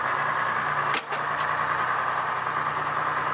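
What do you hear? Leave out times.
Heavy military vehicle engine running steadily close by.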